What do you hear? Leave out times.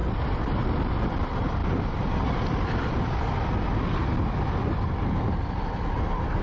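Steady wind noise on a helmet-mounted microphone while riding a Yamaha R15 V3 motorcycle, with the bike's engine a low drone under the wind.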